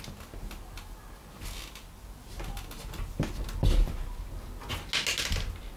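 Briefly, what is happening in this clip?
Hand-stitching and handling stiff leather: thread drawn through stitch holes, leather rubbing and flexing as the stitched visor is bent, and scattered light knocks on the cutting mat.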